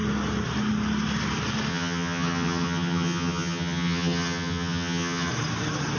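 Steady motor-vehicle engine noise from street traffic, with an engine hum that drops lower about halfway through.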